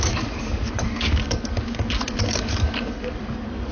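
Poker chips clicking against each other in quick, irregular taps, as players handle and riffle their chip stacks at the table.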